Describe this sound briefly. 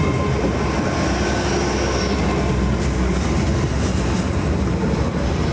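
A diesel train running alongside the platform, wheels clacking over the rail joints over a steady low engine drone.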